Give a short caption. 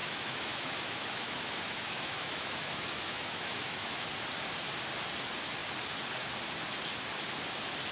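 Steady heavy rain falling on coconut palm fronds, an even hiss.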